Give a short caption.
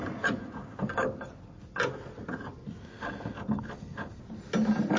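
Plastic vending-machine foot with a metal floor bracket on its threaded stud being screwed by hand into the thread under the machine: irregular clicks and short scrapes of plastic and metal as it turns.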